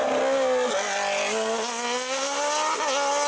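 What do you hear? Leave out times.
Open-cockpit sports prototype race car's engine revving hard through a cone slalom, the revs climbing and dropping again and again as the driver brakes, shifts and accelerates between the chicanes.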